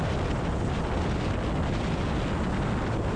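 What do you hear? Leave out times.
Steady wind rush buffeting the microphone of a Zero electric motorcycle rider at highway speed, about 70 on the speedometer. There is no engine note, since the bike is electric, just an even roar of air that does not change.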